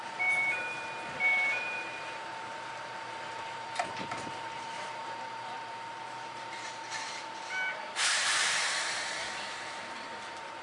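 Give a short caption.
Enoshima Electric Railway train pulling away from a station, heard from the cab.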